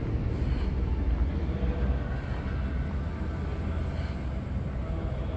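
Low, steady rumble of a train running on nearby tracks, heard muffled from inside the station hall, with a faint whine about halfway through.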